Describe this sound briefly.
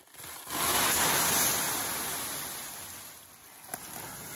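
Treated barley seed pouring from a big bag into a seed drill's hopper.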